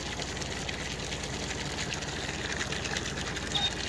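A fishing boat's engine running steadily, an even hum.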